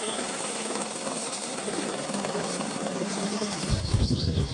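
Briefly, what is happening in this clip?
Helicopter in flight close by: a fast, even beat of the rotor over a steady rushing noise.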